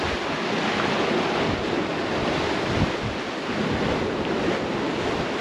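Strong, steady wind of an arriving squall front buffeting the microphone, over the rushing wash of rough sea and the catamaran's wake.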